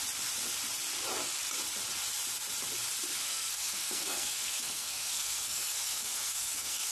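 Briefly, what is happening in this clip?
Chopped onions, green chillies and fried dry prawns sizzling in hot oil in an iron kadai, with a steady frying hiss. A metal spatula stirs them, scraping the pan now and then.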